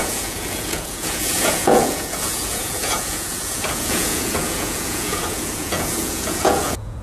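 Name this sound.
sizzling steak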